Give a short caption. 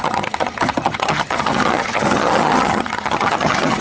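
Sugar cubes crunching and crackling under a car tyre as it rolls onto the pile, a dense run of sharp cracks over the low hum of the car's engine.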